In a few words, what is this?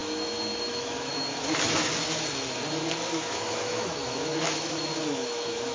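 vacuum cleaner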